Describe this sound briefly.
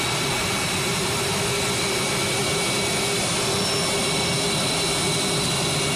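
Lockheed Martin F-22 Raptor's twin Pratt & Whitney F119 turbofan engines running at low taxi power.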